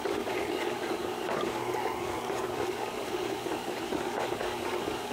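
KitchenAid stand mixer running faintly with its dicer attachment, a low steady hum, with a few light clicks and knocks, the clearest about one and a half seconds in and again near the end.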